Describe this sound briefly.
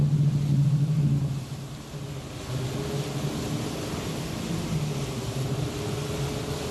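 Yamaha outboard motors running on a river boat, the engine note rising and falling with the throttle while the boat works through shallows where the engines touch the bottom.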